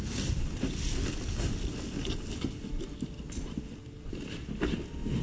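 Wind and movement rumbling on a body-worn camera's microphone, with scattered footsteps and gear rustle as the wearer walks. The rumble drops away near the end.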